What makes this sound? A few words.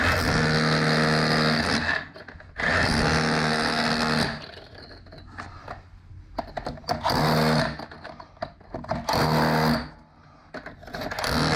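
hammer drill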